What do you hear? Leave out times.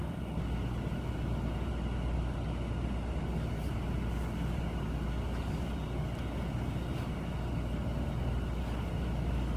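Steady low rumble and hiss of background noise with a few faint, thin steady tones above it and several faint ticks.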